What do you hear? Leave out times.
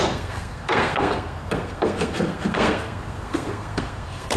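Several sharp knocks and clatters.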